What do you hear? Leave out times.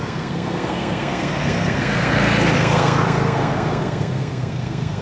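A motor vehicle passing off-camera: a steady low engine drone throughout.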